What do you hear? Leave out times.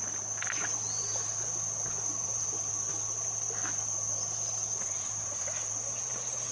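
Steady, unbroken high-pitched insect chorus, with a few faint clicks scattered through it.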